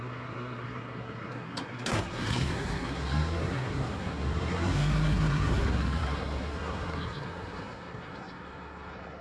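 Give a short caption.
An old sedan's engine comes on suddenly and runs steadily, preceded by a couple of sharp knocks.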